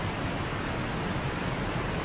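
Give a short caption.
Waterfall and fast-flowing stream water rushing, a loud steady noise that never changes.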